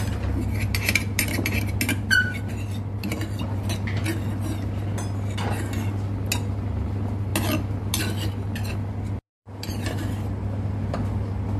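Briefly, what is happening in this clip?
Metal ladle clinking and knocking against the side of a cooking pot while stirring and scooping broth.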